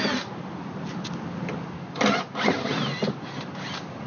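Screws being taken out of a wooden hive wall mount and the mount worked loose by hand: light creaks and clicks, with a sharp knock a little over two seconds in and a smaller one just after.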